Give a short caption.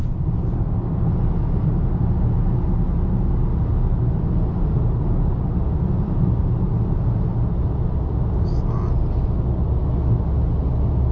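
Steady road and tyre rumble inside the cabin of a 2024 Toyota Corolla cruising at highway speed.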